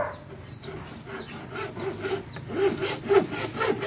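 Hacksaw cutting a thin sheet of 3 mm caobilla plywood in quick, rhythmic back-and-forth strokes, the rasping getting louder about a second in.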